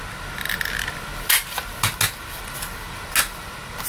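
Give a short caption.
Handheld thumb-notch paper punch snapping shut as it cuts a half-circle notch in a cardstock postcard.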